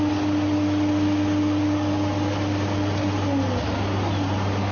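Woodmaster CNC router milling a solid-wood door panel, with the spindle cutting and a steady hiss and hum from the dust extraction. The spindle's steady whine falls in pitch about three and a half seconds in, as the cutter comes out of the wood.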